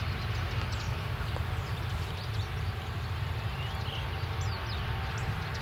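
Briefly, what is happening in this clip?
Claas Lexion combine harvester running steadily while harvesting grain: a continuous deep engine and threshing rumble, with a few short faint high chirps over it.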